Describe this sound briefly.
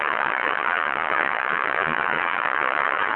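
Steady, even hiss of background recording noise, unchanging throughout, with no voice.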